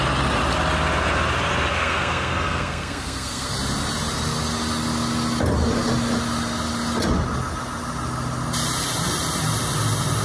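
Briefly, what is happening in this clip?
Iveco AD260S33 refuse truck's diesel engine running.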